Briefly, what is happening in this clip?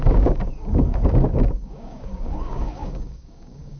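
RC rock crawler's motor and gears whining in stop-start bursts as it climbs over rocks and roots, with knocks, rattles and rumble from the body and onboard camera jolting over the terrain.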